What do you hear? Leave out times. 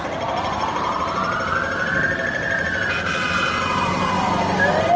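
Emergency vehicle siren on a slow wail, loud and close.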